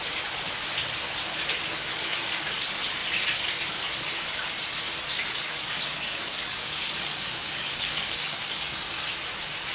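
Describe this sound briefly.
A few small knocks.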